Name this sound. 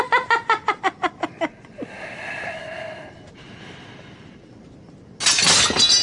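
laughter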